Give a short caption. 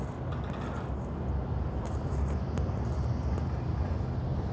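Steady low rumble of outdoor city background noise, slowly growing louder.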